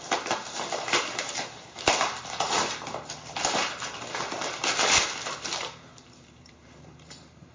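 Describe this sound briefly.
Newspaper wrapping crinkling and rustling in irregular bursts as it is pulled open and crumpled by hand.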